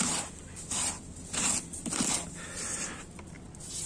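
A bare hand pushing and scooping fresh snow on a window ledge: a handful of short, soft crunching scrapes.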